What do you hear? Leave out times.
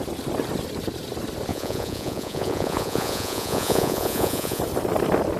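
Sea water surging and splashing among coastal rocks, with wind rumbling on the microphone.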